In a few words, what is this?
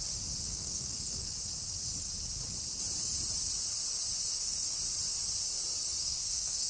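cicada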